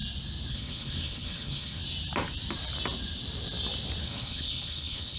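Steady high-pitched chorus of insects buzzing without a break, with one sharp click about two seconds in.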